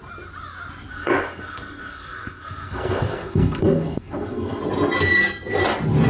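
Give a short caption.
Rusty steel airgun parts handled during disassembly on a wooden workbench: a series of sharp knocks and clunks as the parts are pushed, dropped and set down, with rough scraping between them.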